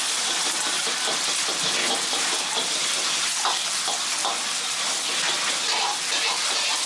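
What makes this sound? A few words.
wok frying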